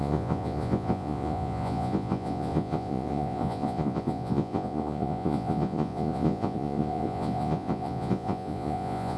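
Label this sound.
train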